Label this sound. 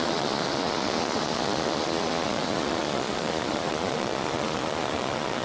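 ocean waves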